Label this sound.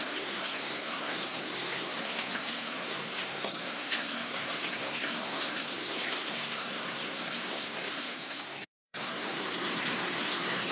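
rain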